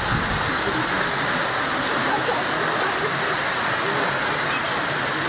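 Waterfall: water pouring down a rock face and splashing onto rock, a steady, even rush.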